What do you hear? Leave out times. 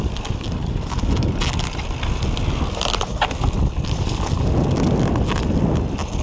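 Mountain bike riding fast over a dirt singletrack: tyres rumbling on the ground, with frequent knocks and rattles from the bike as it goes over bumps.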